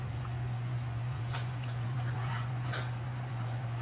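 A baby eating plain cooked rice by hand, with two faint mouth smacks about one and a half and three seconds in, over a steady low hum.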